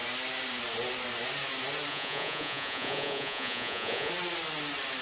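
Yamaha F1ZR race bike's 116 cc two-stroke engine running in a rasping, chainsaw-like note and revved up and down repeatedly, about once a second.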